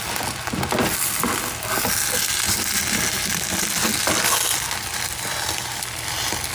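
Eggs of an omelette sizzling faintly in a nonstick frying pan, with soft scrapes and light taps as a spatula works under the edge to lift it for folding.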